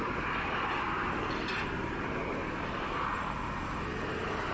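Tram running along the track: a steady rumble of wheels on rails and running gear, swelling and easing slightly.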